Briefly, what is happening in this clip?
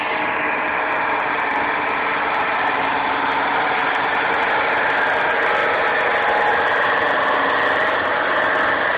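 Mercedes-Benz 814 light truck's diesel engine running steadily under throttle as the truck is drifted on snow.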